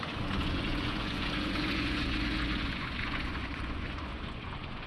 Sound effects > Vehicles
small peugeot
Car, field-recording, Tampere